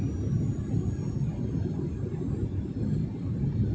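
Cabin noise inside a Boeing 737-900ER descending to land: a steady low rumble from its CFM56-7B turbofan engines and the airflow past the fuselage.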